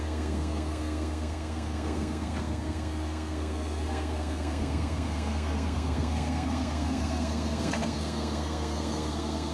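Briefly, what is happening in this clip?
Mini excavator's diesel engine running under work, a loud steady drone whose pitch shifts as the arm is worked.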